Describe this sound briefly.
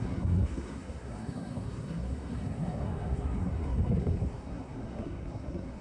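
Freight train rolling past: a steady low rumble of wheels and cars on the rails, with a few heavier clunks.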